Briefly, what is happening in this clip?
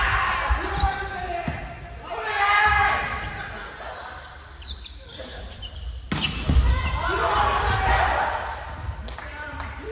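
Volleyball rally in a gymnasium.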